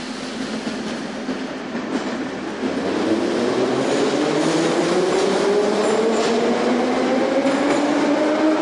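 Kyiv metro train pulling out of the station: the whine of its traction motors climbs steadily in pitch, several tones rising together over the rumble of wheels on rail. It grows louder about two and a half seconds in.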